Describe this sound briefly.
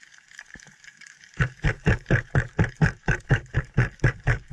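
Splashing and water rushing past the mask and camera as a snorkelling spearfisherman ducks under.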